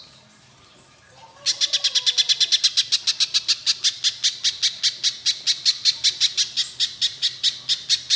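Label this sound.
spiderhunter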